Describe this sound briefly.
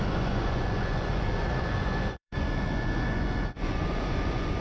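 Helicopter cabin noise in flight: a loud, steady deep rumble of the engine and rotor with a thin steady whine above it, broken by several brief dropouts.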